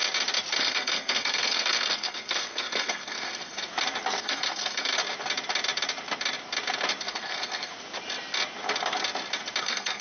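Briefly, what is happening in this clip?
Hamster gnawing on the metal wire bars of its cage: rapid, irregular clicking and rattling of teeth on the bars.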